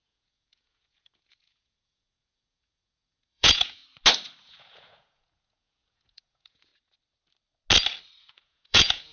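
Four rifle shots fired at running coyotes: two about half a second apart, then two more about a second apart, each with a short echo.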